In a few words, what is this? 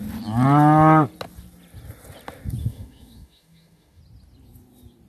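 bull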